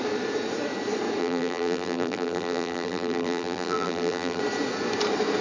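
Open cable lift running as it lowers down the volcano's crater shaft: a steady mechanical hum with faint high whining tones, and a couple of faint ticks.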